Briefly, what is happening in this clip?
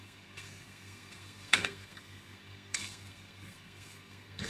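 A spatula knocking and scraping against the inside of an aluminium pressure cooker while stirring thick cooked khichdi.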